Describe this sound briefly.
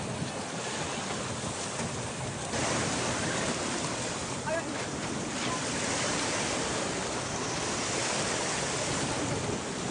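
Steady wind buffeting the microphone over sea waves washing in the shallows, with a few faint voices.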